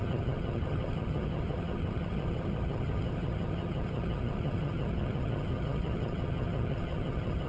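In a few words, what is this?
car engine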